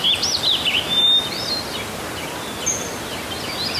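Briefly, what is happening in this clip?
Several songbirds singing and chirping in repeated bursts of short chirps, trills and whistles, over a steady background hiss.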